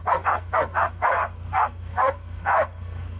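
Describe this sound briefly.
Hunting dog barking repeatedly in short barks, at times in quick runs, baying at a wild boar in the brush. Under the barks runs the low steady hum of an idling vehicle engine.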